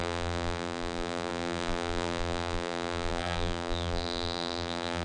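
Beach ambience: a steady rushing wash of surf. About three and a half seconds in, a small bird gives two short falling chirps and then a quick high trill.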